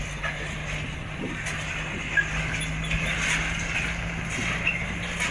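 Heavy truck's diesel engine running at a steady low drone, with scattered clicks and brief high chirps over it.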